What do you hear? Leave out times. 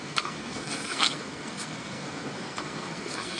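Steady rushing outdoor noise like wind on the microphone.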